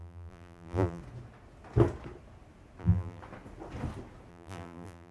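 Footsteps on a hard floor, about one step a second, each a short thud, the first two loudest.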